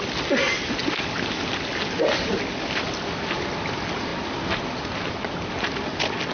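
Footsteps on the wet wooden planks of a footbridge: irregular light knocks over a steady outdoor hush, with two short, louder sounds that fall in pitch, about a half and two seconds in.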